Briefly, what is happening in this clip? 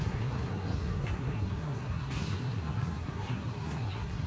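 A steady low rumble throughout, under the faint footfalls of a horse walking on soft arena sand, with a few short bird chirps.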